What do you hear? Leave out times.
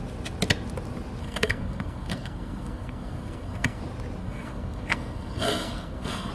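Hoof knife paring separated, damaged horn from a horse's hoof in short crisp cuts at irregular intervals.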